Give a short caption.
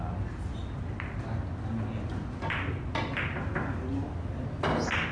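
Carom billiard balls clicking: about ten sharp ball-on-ball and cue-tip knocks, each with a short ringing tail.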